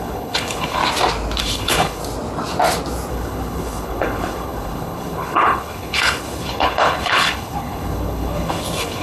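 Handling of a picture book: a string of short taps, clicks and rustles as it is moved and turned. The loudest few come in quick succession between about five and seven seconds in.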